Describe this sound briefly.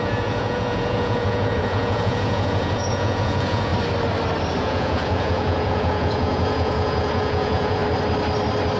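Diesel-hauled freight train of bogie oil tank wagons rolling past on a curve.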